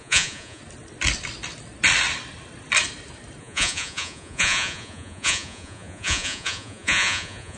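Donkey jawbone (quijada) played alone as a percussion instrument: a steady pulse of short, dry rattling strokes a little under one a second, some of them doubled.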